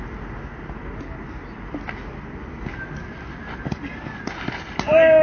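Open-air background with a few faint knocks on the cricket field, then near the end a man's loud, drawn-out shout that falls slightly in pitch as the ball is played.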